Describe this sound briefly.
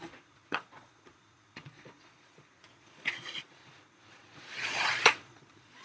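Cardboard boxes being handled: a few light taps and knocks.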